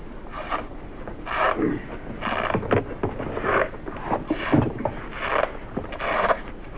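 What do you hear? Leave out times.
Adhesive tape being pulled off the roll and pressed along a carpeted floor, in a string of irregular rasping pulls.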